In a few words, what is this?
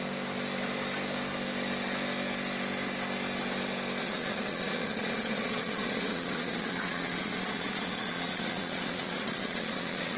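piling rig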